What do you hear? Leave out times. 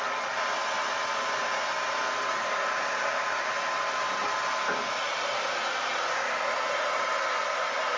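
Handheld blow dryer running steadily, a continuous rush of air.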